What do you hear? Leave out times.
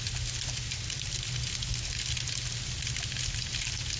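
Wood fire crackling steadily, with dense, irregular small pops and snaps over a steady low rumble.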